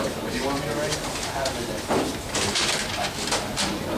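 Students murmuring quietly in a classroom, with paper rustling and a few short sharp clicks and knocks from desks and chairs in the second half.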